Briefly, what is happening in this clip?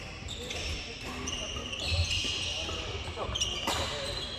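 Badminton rallies on a wooden hall floor: sharp clicks of rackets striking shuttlecocks, many short high-pitched sneaker squeaks as players stop and turn, and indistinct voices from the courts.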